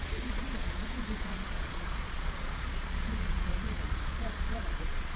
湳仔溝溪, 復興路二段, Daxi Dist. - In the stream
In the stream, Tourists, Traffic sound